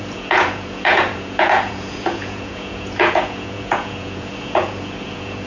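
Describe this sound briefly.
Thick, icy smoothie being poured from a blender jug into a cup.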